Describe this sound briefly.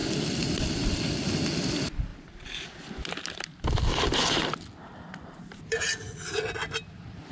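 Coral trout frying in a small camping pan on a gas canister stove.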